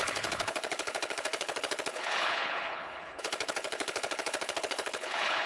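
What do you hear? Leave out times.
Automatic gunfire, a machine gun firing long rapid bursts.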